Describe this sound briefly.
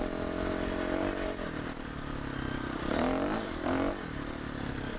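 KTM 350 dirt bike's single-cylinder four-stroke engine being ridden, its pitch stepping up and down with throttle and gear changes.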